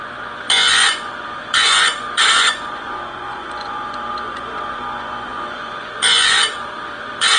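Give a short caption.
Electric chainsaw chain sharpener: its motor runs steadily while the grinding wheel is lowered onto the chain's cutter teeth. Six short grinding passes come in two groups of three, each sharpening one cutter.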